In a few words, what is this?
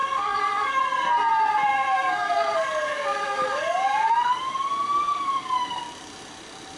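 siren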